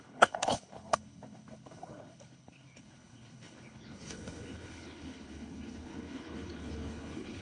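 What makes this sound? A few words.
vehicle engine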